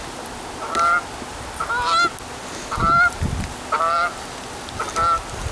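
Geese honking, a short honk about once a second.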